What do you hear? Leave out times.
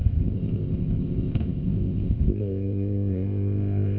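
Yamaha YZF-R1's inline-four engine idling.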